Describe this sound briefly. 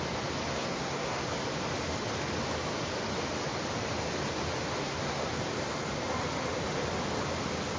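Waterfall.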